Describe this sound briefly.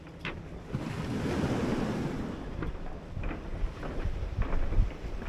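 Footsteps crunching and clacking over round beach pebbles.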